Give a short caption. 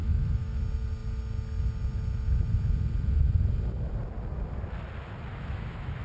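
Wind rushing over the onboard camera of a Skywalker 1900 electric FPV plane in flight, with a steady whine from its electric motor and propeller.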